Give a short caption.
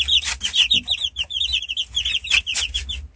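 Young Índio Combatente game chicks peeping continuously in rapid, high cheeps.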